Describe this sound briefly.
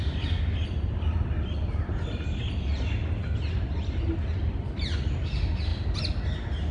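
Birds calling in the trees.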